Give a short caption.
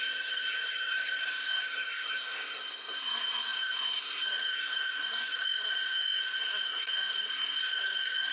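Table saw switched on.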